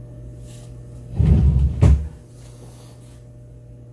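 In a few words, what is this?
thump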